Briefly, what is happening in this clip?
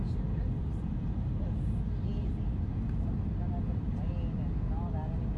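Steady low rumble of cabin noise inside an Airbus A319 airliner on descent: engine and airflow noise heard through the fuselage.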